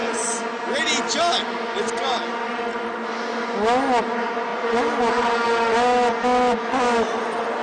Soccer City, Johannesburg, Vuvuzela chant
Vuvuzela chant - holland vs Denmark:Darren, Brad, Jon and Nix get the crowd going
Johannesburg, South Africa, 15 June 2010